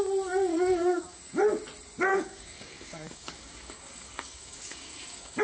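A dog barking: a bark at the start drawn out into a long, wavering howl, then two short barks close together and one more near the end.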